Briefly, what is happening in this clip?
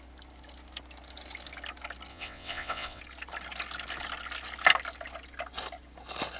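Water with bits of ice poured from a reusable bag into the plastic water tank of an Arctic Air Pure Chill evaporative cooler, splashing and trickling, with a few sharp clicks.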